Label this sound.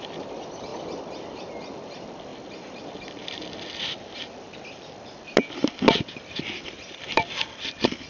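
thunder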